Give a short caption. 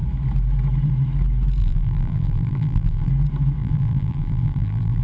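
Steady low rumble of wind buffeting and road vibration on a bicycle-mounted action camera rolling over asphalt.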